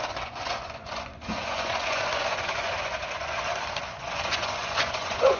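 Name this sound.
RC car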